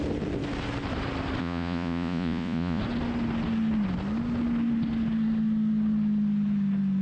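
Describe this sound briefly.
Honda CBR1000 inline-four engine running under way, with heavy wind rush over the microphone.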